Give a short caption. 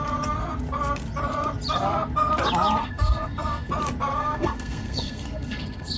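Several chickens clucking as they peck food off the ground.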